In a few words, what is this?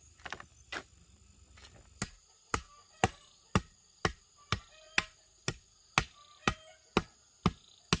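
digging tool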